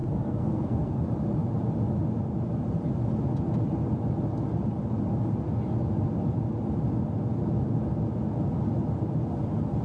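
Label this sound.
vehicle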